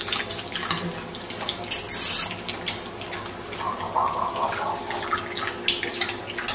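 Pet pig snuffling and sniffing wetly right at the microphone, with scattered small clicks and a short sharp sniff about two seconds in, over a steady low hum.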